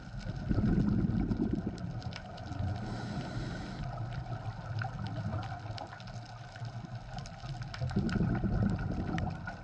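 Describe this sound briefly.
A scuba diver breathing through a regulator underwater.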